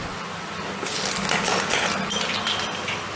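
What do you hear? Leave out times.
Car tyre crushing a cardboard snack-chip tube.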